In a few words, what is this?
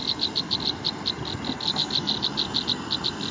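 animal calls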